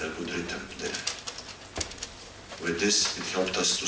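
Speech only: a man talking into a microphone in Serbo-Croatian.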